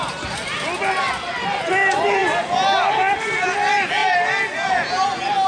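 Distant voices of players and sideline shouting and calling out during live lacrosse play, many short overlapping calls, with a faint click or two.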